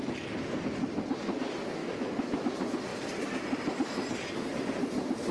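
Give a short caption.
Freight train cars rolling past steadily, their wheels clicking over the rail joints in a regular clickety-clack.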